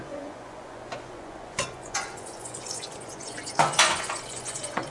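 Water poured from a plastic jug into a stainless steel pot, splashing and dripping, with a few sharp knocks; the loudest comes about four seconds in.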